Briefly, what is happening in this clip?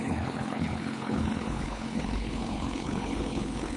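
Sonalika 22 hp tractor's diesel engine running steadily under load while pulling a mouldboard plough through the soil.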